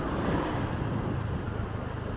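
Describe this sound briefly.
Riding a motor scooter: the small engine running under the rider, with wind noise on the microphone and tyre noise.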